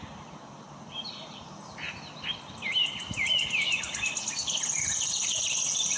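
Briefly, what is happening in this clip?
Birds chirping and trilling, many high calls overlapping over a faint hiss.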